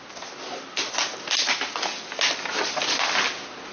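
Vinyl record sleeve being handled: a run of short, crisp rustles and scrapes of paper and plastic from about a second in until near the end, then quieter.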